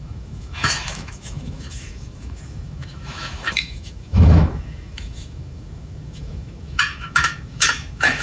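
Small steel bolts being handled and fitted into a steel TV-mount bracket plate: faint clicks about half a second in and a dull thump about halfway. Near the end, a quick run of short sharp clicks as a screwdriver is worked on the bolt heads to drive the bolts in.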